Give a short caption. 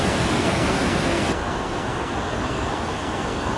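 Steady, loud rushing of whitewater river rapids.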